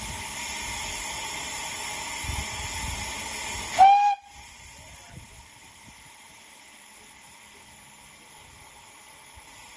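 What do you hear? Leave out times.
Small steam locomotive hissing steam steadily and loudly.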